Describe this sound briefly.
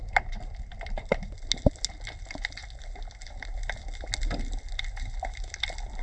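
Underwater sound on a diving camera: scattered sharp clicks and crackles over a low rumble.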